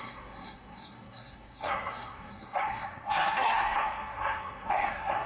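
A black poodle barking in short, sharp barks. The barks come more closely together about three seconds in.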